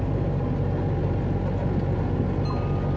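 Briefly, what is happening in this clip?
Engine of a small farm-park ride train running steadily as it pulls its cars slowly along a dirt road, heard from a seat in one of the cars.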